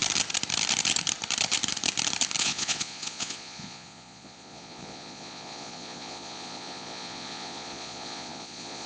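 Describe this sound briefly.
Ground fountain firework spraying sparks, with a dense hissing crackle. It eases to a quieter hiss for a while.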